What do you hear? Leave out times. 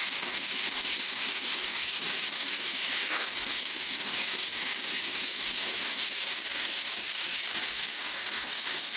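Plasma cutter torch hissing steadily as its arc of current and air cuts through the steel of an oil drum, with a fast low buzz underneath.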